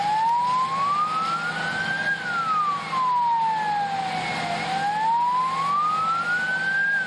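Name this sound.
siren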